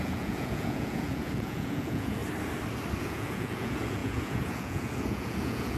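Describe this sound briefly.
Muddy water gushing up out of the ground from a burst underground pipe, a loud, steady churning rush of flood water.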